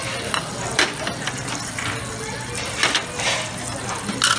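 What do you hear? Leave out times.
Buffet restaurant background noise: a steady low hum under a haze of noise, with scattered sharp clicks and knocks.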